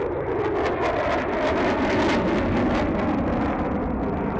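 Jet noise from a Lockheed Martin F-22 Raptor's two Pratt & Whitney F119 turbofans as it passes overhead: a loud rushing rumble with rapid crackling, building to a peak about two seconds in and then easing slightly.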